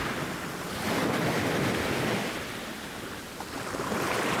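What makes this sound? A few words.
ocean waves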